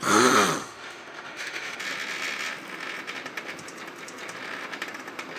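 A short loud vocal sound, then about a second later a small vibrator motor in heat-shrink buzzes and rattles against a ballpoint pen and the tabletop for about four seconds before stopping, switched on by a sound-activated circuit and cut off by its five-second timer.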